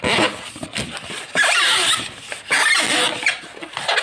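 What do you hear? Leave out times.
Latex modelling balloons squeezed and rubbed by hand, giving irregular rubbery squeaks and scrapes.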